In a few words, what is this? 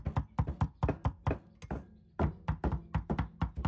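knife chopping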